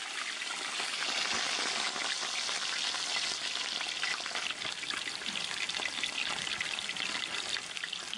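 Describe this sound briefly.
Whole pomfret shallow-frying in hot oil in a pan over a campfire: a dense crackling sizzle.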